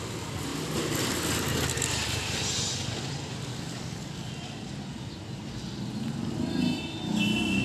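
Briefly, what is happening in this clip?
A motor scooter rides past close by.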